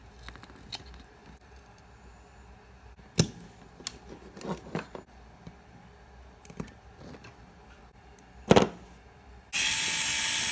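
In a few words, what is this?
electric motor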